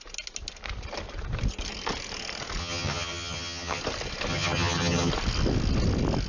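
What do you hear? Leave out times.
Mountain bike riding down a rocky dirt trail: tyres rumbling over dirt and stones with frequent knocks and clatter from the bike.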